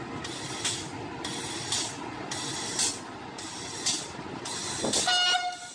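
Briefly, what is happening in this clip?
A train going by: a steady rumble builds.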